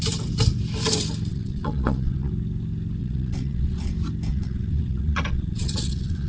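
Scattered light clicks, taps and scrapes of a lumber board being handled and marked with a pencil, over a steady low hum.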